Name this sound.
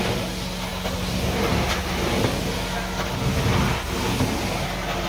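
carpet cleaner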